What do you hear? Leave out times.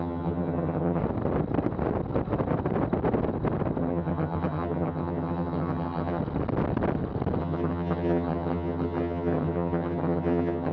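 The Maule M7-260 amphibian's six-cylinder Lycoming engine and propeller run steadily at taxi power.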